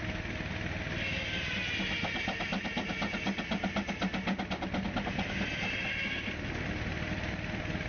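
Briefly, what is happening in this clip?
Steam-driven circular sawmill cutting hardwood: the big circular saw's high whine slides down in pitch each time it takes load in the cut, about three cuts. Under it runs the steady rumble of the Advance-Rumely steam traction engine that drives the saw by a long flat belt.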